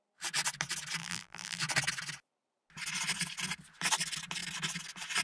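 Writing on paper: two runs of quick scratchy strokes, about two seconds each, separated by a half-second pause and cut off abruptly at the end.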